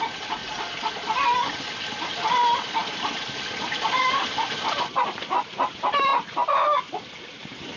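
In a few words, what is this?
chicken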